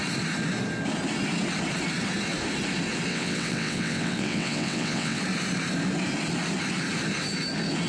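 Freight train cars rolling past close by, a steady loud rumble and rattle of steel wheels on the rails.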